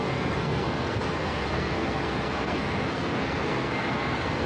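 Steady drone of a Bombardier Dash 8 Q300's twin turboprop engines as it rolls along the runway, a constant rush of noise with a faint high whine held at one pitch.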